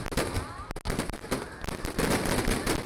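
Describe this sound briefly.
Fireworks display going off: a fast, almost unbroken run of overlapping bangs, very loud.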